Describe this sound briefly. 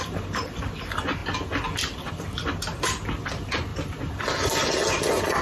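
Close-up eating sounds of ramen and green mussels.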